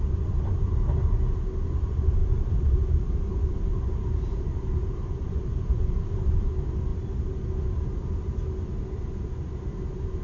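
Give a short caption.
Cabin running noise of a Seibu 001 series Laview electric limited express train at speed: a steady low rumble of the wheels on the track, with a steady hum above it.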